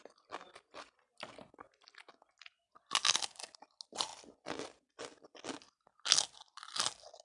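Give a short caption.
Close-miked eating: a person biting and chewing crunchy food, with many sharp crunches and wet chewing.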